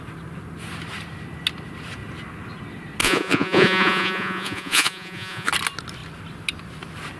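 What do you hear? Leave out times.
Three shotgun shots from a Stevens 94 single-shot break-open shotgun fitted with the Alofs repeating system.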